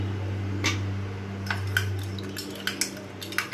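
A metal spoon stirring ice in a glass of soda, clinking against the glass: a few separate clinks, bunched more closely near the end. A low steady hum runs underneath and fades out about two and a half seconds in.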